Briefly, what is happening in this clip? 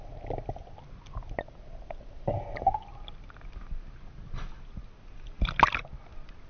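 Water gurgling and sloshing around a camera held underwater, broken by scattered sharp clicks and knocks.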